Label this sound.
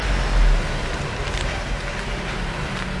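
traffic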